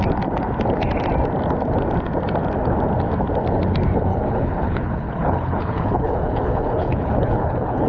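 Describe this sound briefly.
Wind buffeting the action camera's microphone on a moving scooter, a loud steady rumble with the scooter's running and wet-road noise underneath, and frequent small ticks through it.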